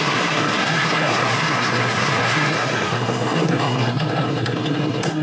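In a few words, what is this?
drill press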